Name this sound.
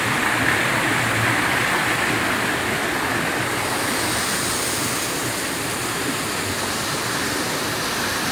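waterfall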